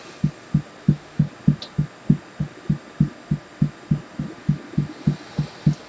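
Fingertips tapping on the collarbone point in EFT tapping: faint, dull taps at an even pace of about three to four a second.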